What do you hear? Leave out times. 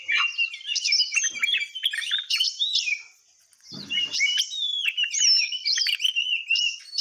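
Many small cage birds chirping and twittering at once, quick high calls overlapping almost without a break.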